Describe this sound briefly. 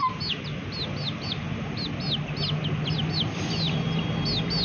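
Young chickens peeping over and over in short, high, falling notes.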